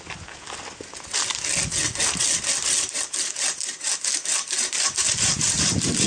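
Hand pruning saw cutting a green eucalyptus branch in quick, even back-and-forth strokes, starting about a second in. Near the end a louder, deeper rustling takes over.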